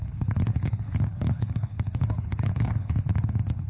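Fireworks going off in quick succession: a dense string of sharp pops and crackles over a steady low rumble.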